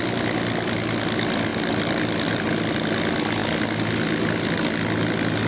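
P-51D Mustang's Packard Merlin V-12 engine running steadily at low taxi power, propeller turning, an even drone that holds one pitch.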